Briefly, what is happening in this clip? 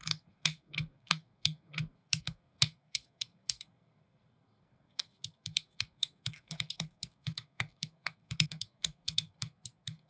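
Tweezers and small metal parts of a Toyan V8 model engine kit clicking and tapping as they are picked up and fitted, in quick runs of sharp clicks separated by pauses.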